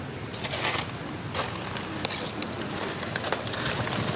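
Outdoor ambience with a few short, high, rising chirps about halfway through, and scattered brief rustles and clicks.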